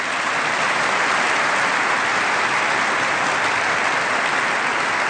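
Large audience applauding: dense, steady clapping from hundreds of people that swells up in the first half-second and then holds evenly.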